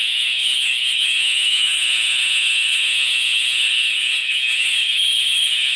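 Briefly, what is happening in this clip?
Fire alarm horns on a demonstration board sounding a loud, continuous alarm.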